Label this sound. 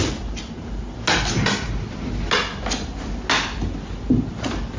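dog paws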